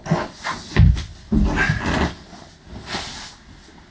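A judoka's body rolling over a wooden floor: soft knocks and one heavy thud about a second in, then an effortful breath as he comes up to sitting.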